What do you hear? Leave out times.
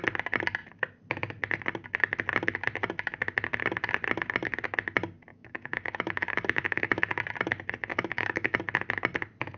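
Fast, continuous typing on a custom mechanical keyboard with a 'creamy' sound. It has lubed and filmed Gazzew Boba U4T tactile switches on a polycarbonate plate, in a foam-modded KBDFANS aluminium case, with SA-P keycaps. The typing breaks off in a few short pauses.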